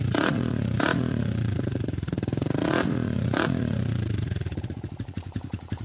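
Yamaha New Vixion's single-cylinder four-stroke engine through an R9 Mugello aftermarket slip-on exhaust, revved up twice from idle and allowed to fall back, with two sharp cracks near the top of each rev before it settles to a lumpy idle.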